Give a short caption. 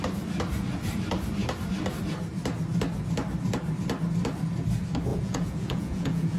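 Motor-driven mechanical power hammer pounding a red-hot steel bar on its anvil in quick, regular blows, over the steady hum of its running drive.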